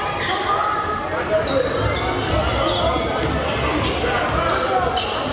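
A basketball bouncing on a hardwood gym floor during play, a series of sharp thuds that echo in the hall, over players' and spectators' voices.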